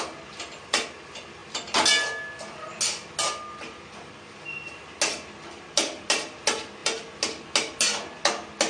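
A spatula strikes and scrapes against a metal kadai while tomatoes and onions are mashed down in it, each knock leaving a short metallic ring. The knocks are spaced out at first, then come quickly, about two to three a second, from about halfway through.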